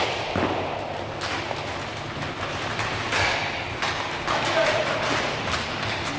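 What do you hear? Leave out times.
Inline hockey warm-up: repeated sharp cracks of sticks hitting the puck and of pucks striking the boards and goal, scattered irregularly throughout, with players' voices in between.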